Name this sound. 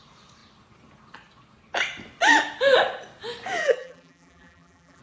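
kitten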